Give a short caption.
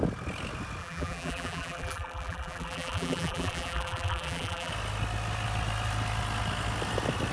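Diesel engine of a Kubota MU4501 45 hp tractor running steadily under load as it pulls a hydraulic reversible plough through heavy black cotton soil.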